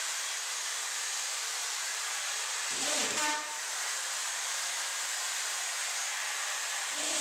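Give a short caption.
Handheld power tool working on sheetrock. A falling whine early on as its motor winds down, with clatter in between.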